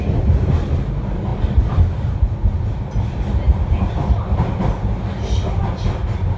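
Osaka Metro 30000 series subway train running, heard from inside the passenger car: a steady low rumble of wheels on rail, with scattered clatter from the track.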